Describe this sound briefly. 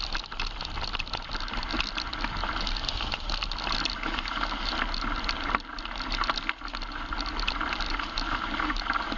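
Mountain bike being ridden over a rough, leaf-covered forest trail.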